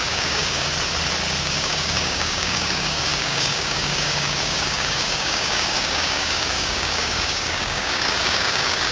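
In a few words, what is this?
rain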